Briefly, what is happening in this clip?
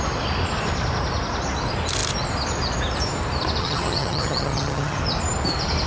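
Birds chirping and trilling over a steady outdoor background noise.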